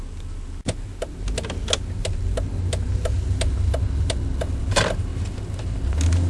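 Low steady rumble inside the cabin of a moving Volvo S80 T6. About half a second in, a run of regular sharp ticks starts, about three a second.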